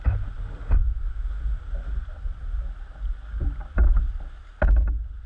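Choppy sea water sloshing and slapping against a fishing kayak's hull, with about four sudden heavy low thumps, the loudest about a second in and just before five seconds.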